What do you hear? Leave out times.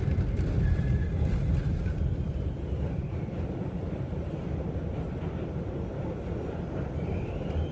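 New York City subway train heard from inside the car while running: a steady low rumble of wheels on track, with thin high squealing tones that come and go and a few sharp clicks.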